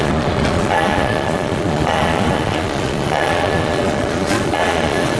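Clamshell grab crane machinery running, a steady mechanical noise with a whirring surge that comes and goes about every second and a bit.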